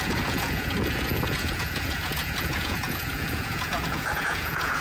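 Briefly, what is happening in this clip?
Outdoor construction-site ambience: wind buffeting the microphone as a low, uneven rumble, with faint voices and a few sharp clicks.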